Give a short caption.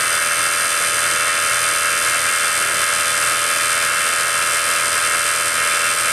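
Refrigeration vacuum pump running steadily while pulling a vacuum on an air conditioner's refrigerant lines.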